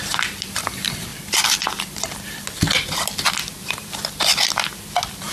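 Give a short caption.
Kaya heavy-duty aluminium hookah foil crinkling and crackling in many irregular sharp crackles as it is stretched tight over a hookah bowl by hand.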